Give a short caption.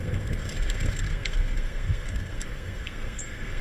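Bicycle being ridden over block paving and onto a tarmac road: low rumble of tyres and wind on the microphone, with scattered small clicks and rattles from the bike.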